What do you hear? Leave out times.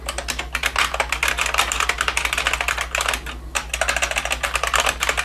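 Typing on a computer keyboard: rapid runs of key clicks in bursts, with brief pauses between them, over a faint steady low hum.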